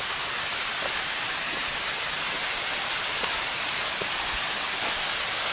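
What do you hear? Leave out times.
Waterfall's rushing water: a steady, even hiss that grows slightly louder.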